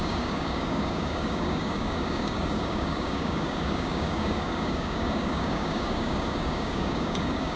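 Car's cabin blower fan running at full speed, pushing warm air out of the dashboard vent as a steady, even rush with a low rumble underneath.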